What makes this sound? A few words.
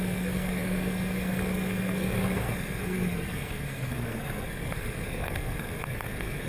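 car engine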